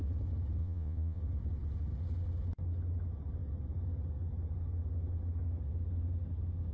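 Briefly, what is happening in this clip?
Boat engine running with wind buffeting the microphone.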